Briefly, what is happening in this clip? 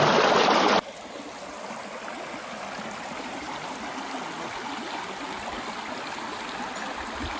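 Shallow, rocky hill stream rushing over stones.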